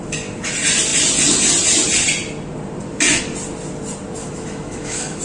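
Cookie dough balls being rolled in granulated sugar in a metal pan: a gritty rustling scrape for about two seconds, then one sharp tap about halfway through, with softer rustles later. A faint steady hum runs underneath.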